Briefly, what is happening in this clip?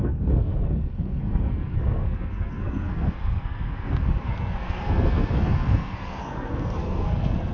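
Wind buffeting the microphone of a camera on a moving bicycle.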